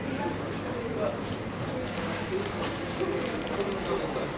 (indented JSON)
{
  "title": "shop, crying, Lasnamae, Tallinn",
  "date": "2011-04-18 08:17:00",
  "description": "shop, cash register, crying, Lasnamae",
  "latitude": "59.44",
  "longitude": "24.87",
  "altitude": "45",
  "timezone": "Europe/Tallinn"
}